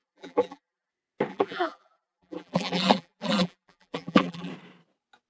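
Handling noise of the tablet that is recording: rustling and scraping in short bursts as it is moved about, with a sharp knock about four seconds in.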